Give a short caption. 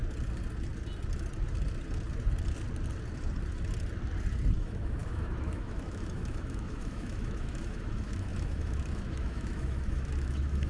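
Steady riding noise from a bicycle on a paved path.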